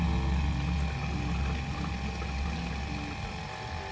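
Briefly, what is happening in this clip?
Caffino Italia mini portable espresso machine's electric pump running steadily, forcing water through the coffee as a shot of espresso streams out.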